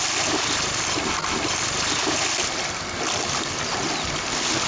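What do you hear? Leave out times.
Water buffalo wallowing in a muddy pool, the mud and water sloshing and splashing as it rolls.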